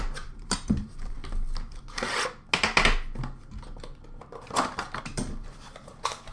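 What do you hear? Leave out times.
Handling noise from a boxed metal hockey-card tin being picked up, moved and set down on a counter: irregular rustles, scrapes and a few light knocks, in several separate bursts.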